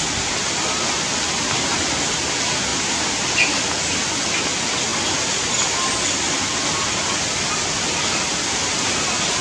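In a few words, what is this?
rain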